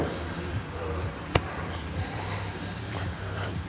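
Driving-range background: a steady low hum, with a short noisy burst right at the start and a single sharp click about one and a half seconds in.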